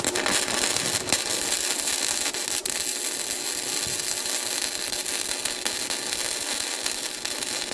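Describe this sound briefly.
Wire-feed (MIG) welder arc crackling as a steel bracket is welded onto square steel tubing.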